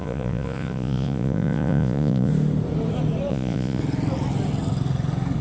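A motor vehicle engine running with a steady low hum that grows louder about one and a half to two and a half seconds in, then eases off.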